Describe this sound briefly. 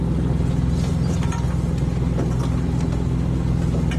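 Fishing boat's engine and hydraulic net hauler running with a steady, even drone. Scattered light clicks and rustles come from the gill net and gloved hands as the net is pulled in and fish are picked out.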